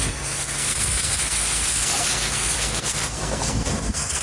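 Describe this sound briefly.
Pressure washer jet blasting water onto wet tarmac and paving slabs: a steady hiss.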